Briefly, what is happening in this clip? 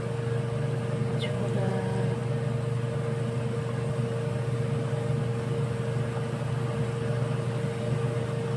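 Banana molen pieces deep-frying in a wok of hot oil, a steady sizzle and bubbling, over a constant low machine hum with a steady tone that is the loudest part throughout.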